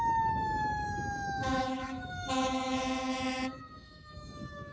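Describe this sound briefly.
Fire engines' mechanical Federal Q sirens winding up.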